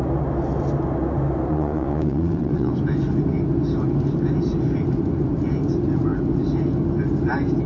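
Steady cabin noise of a Boeing 737-900 in flight: the low hum and rush of its CFM56-7B jet engines and the airflow past the fuselage. A faint voice is heard over it in the second half.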